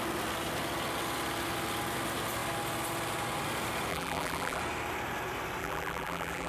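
Farm tractor diesel engines running steadily under load, hauling a trolley piled with sugarcane through soft ploughed ground.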